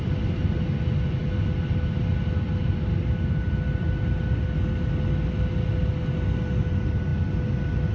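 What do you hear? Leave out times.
Steady cabin roar inside a Boeing 737-800 descending on approach, from its CFM56-7B turbofan engines and the rush of air past the fuselage. A deep rumble carries a couple of faint, steady whining tones on top.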